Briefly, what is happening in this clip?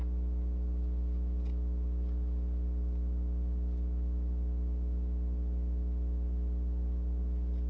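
Steady electrical mains hum, with a few faint clicks scattered through it.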